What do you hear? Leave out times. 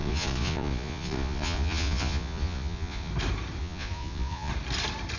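Wooden passenger carriages rolling slowly past on the track: a steady low rumble with many irregular sharp clacks and knocks from the wheels and couplings.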